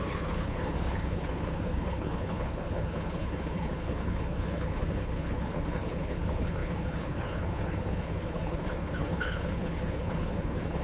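Cummins ISM diesel engine of a 2000 Neoplan AN440 transit bus running steadily, heard inside the passenger cabin as a deep, bassy drone.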